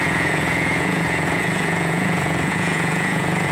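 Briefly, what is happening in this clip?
Truck-mounted borewell drilling rig running loud and steady while it drills.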